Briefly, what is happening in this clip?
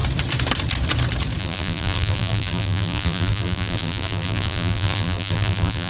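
Birch logs burning in a wood fire, crackling with irregular sharp pops over a steady low rumble.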